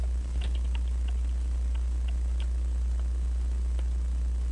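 A steady low hum, with a few faint light clicks of metal hand-puller tools being worked under the hands of a clock dial.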